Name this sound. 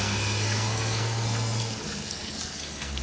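frying oil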